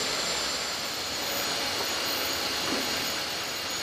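Steady rushing of water-coolant mix being poured from a bucket into a Leopard tank's cooling system.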